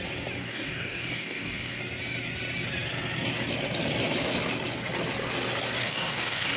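Small electric motor of a battery-powered toy train running steadily, growing louder, with a rapid run of about ten clicks a second near the end.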